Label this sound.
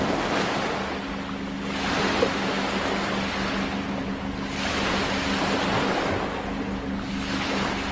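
waves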